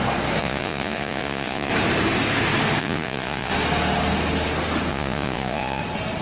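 A continuous low mechanical rumble with a steady low drone underneath, swelling for the first few seconds and then slowly easing off.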